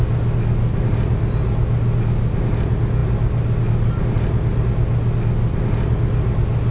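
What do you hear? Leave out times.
Steady, loud mechanical rumble with a strong low hum, unchanging throughout.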